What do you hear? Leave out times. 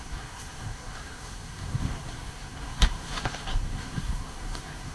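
Wooden spoons scooping ice cream and syrupy strawberries in a clear plastic bowl of strawberry shaved ice: soft scrapes and light clicks of wood on plastic.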